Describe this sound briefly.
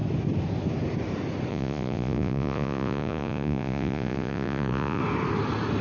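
City road traffic noise: vehicle engines running and tyres on the road, a steady low rumble.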